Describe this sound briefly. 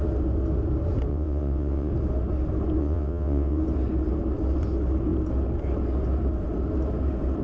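Steady wind buffeting and road rumble on the microphone of a camera moving along a wet asphalt road, a deep, even rumble that does not change.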